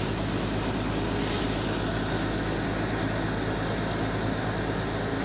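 Freightliner truck's diesel engine running steadily, a constant low drone with cab and road noise, heard from inside the cab.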